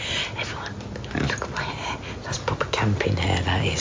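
Whispered speech that turns into a low speaking voice about three seconds in.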